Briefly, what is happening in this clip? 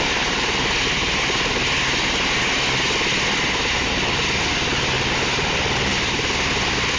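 Eurocopter AS350 Squirrel helicopter running on the ground with its main rotor turning: loud, steady turbine and rotor noise.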